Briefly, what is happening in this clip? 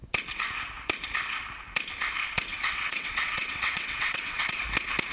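A JRC 9mm carbine (Just Right Carbine) firing about thirteen semi-automatic shots in a string.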